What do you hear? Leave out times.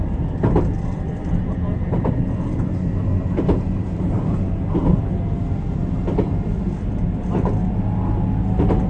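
Running sound of a JR Kyushu 817-series electric motor car heard aboard: a steady rumble of wheels on rail.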